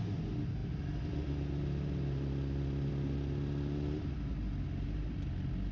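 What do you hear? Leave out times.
Onboard sound of a 2020 Suzuki GSX-R1000R's inline-four engine on track, with steady wind noise.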